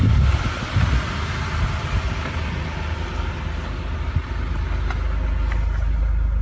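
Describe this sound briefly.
Toyota Sienna minivan engine idling steadily with its 12-volt battery removed and a solar panel wired in its place.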